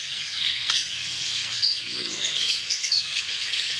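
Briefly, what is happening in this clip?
A chorus of birds chirping and squawking without a break, many calls overlapping.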